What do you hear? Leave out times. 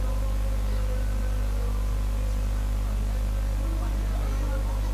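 Steady low electrical hum with several overtones, unchanging throughout: mains hum picked up by the recording setup.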